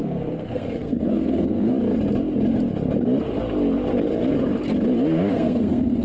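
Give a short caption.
KTM 200 two-stroke dirt bike engine revving up and down in short blips over rough trail, with clatter and scraping from the bike.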